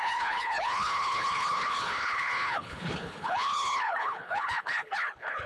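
Several riders screaming on a raft water slide, in long high held screams that rise and fall. Water splashes and rushes around the raft, with sharp splashes in the last second or two as it runs out into the pool.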